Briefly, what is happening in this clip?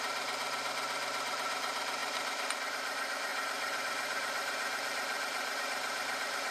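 Electric motor of an oil friction-testing machine running steadily, its spinning steel roller rubbing against a test sample in 10W40 truck oil under a weighted lever arm, giving a steady whine over a wavering hum.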